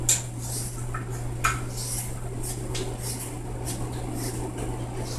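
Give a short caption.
Scissors snipping, trimming the edge of the rawhide backing glued onto a yew bow: a scattering of short, sharp snips.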